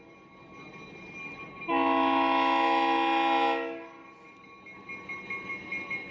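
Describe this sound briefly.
Diesel locomotive's air horn sounding a chord of several notes in two long blasts, one short and a final long one. That is the standard grade-crossing warning signal. After the last blast the locomotive runs on with a steady rumble as it approaches.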